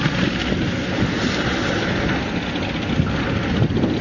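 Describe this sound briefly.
Diesel engines of Kobelco excavators running steadily under load as they dig and swing, with scattered short knocks through it.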